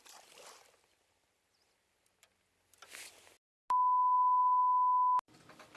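A steady, single-pitch broadcast test-tone beep played with TV colour bars. It lasts about a second and a half and cuts off sharply.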